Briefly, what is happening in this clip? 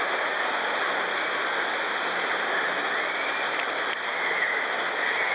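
Water rushing and splashing steadily along a tube water slide as riders in inflatable rings go down it, with faint shouts over the noise.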